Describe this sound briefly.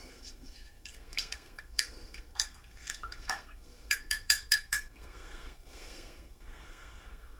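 A utensil stirring instant drink mix in a ceramic mug, tapping and clinking against the inside of the mug in a string of quick light clicks.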